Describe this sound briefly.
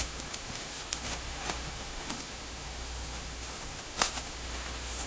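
Trading cards being handled and slid through the fingers: a handful of faint, scattered clicks and soft card-edge ticks.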